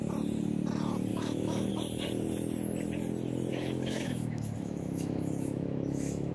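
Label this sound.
engine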